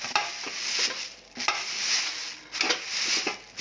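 Clear plastic bag crinkling and rustling as it is pulled off an aluminium milk can, in uneven swells with small sharp crackles.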